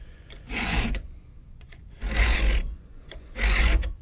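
A round chainsaw file rasping through a cutter tooth of a Stihl saw chain: three strokes, each about half a second, roughly a second and a half apart, as the dulled chain is hand-sharpened.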